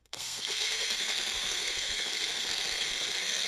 Sound effects > Objects / House appliances
Blender Blending
Sound of a blender mixing, nothing out of the ordinary, made with my blender, recorded with a share sm58
Blending, blender